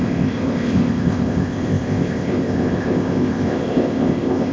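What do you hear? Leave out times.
Long CN freight train rolling past, its steel wheels rumbling steadily on the rails with a steady hum running through the noise.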